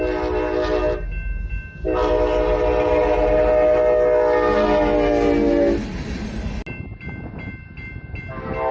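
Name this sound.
train horn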